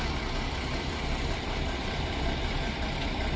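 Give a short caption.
Diesel engines of fire engines running steadily at low revs, with no siren.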